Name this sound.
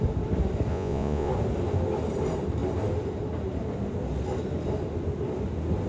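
train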